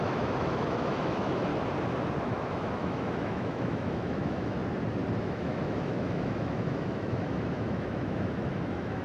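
River in flood: a torrent of muddy water carrying mud, stones and sand, making a steady rushing noise.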